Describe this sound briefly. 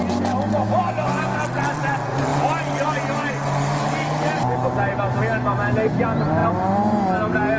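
Several folkrace cars racing on a dirt track, their engines revving up and down as they accelerate and lift off, several engine notes overlapping.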